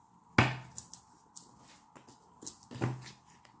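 Two sharp knocks on a wooden tabletop, about two and a half seconds apart, as tarot cards are slapped down, with faint ticks of card handling between.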